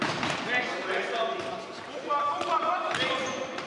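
Futsal ball being kicked and bouncing on a wooden sports-hall floor, a few sharp thuds, with players shouting, all echoing in the large hall.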